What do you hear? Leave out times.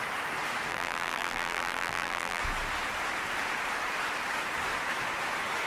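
Theatre audience applauding.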